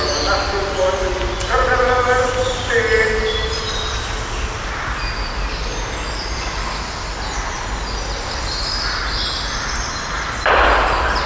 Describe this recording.
Oldenburg, Eversten Holz park, sound of starting kids marathon in the distance, (Sony PCM D50, Primo EM172)